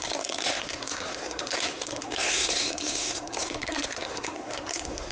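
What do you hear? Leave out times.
Foil wrapper of a 2020 Panini Certified football card pack being torn open and crinkled by hand.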